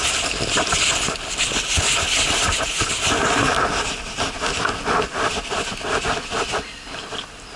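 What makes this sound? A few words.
fishing reel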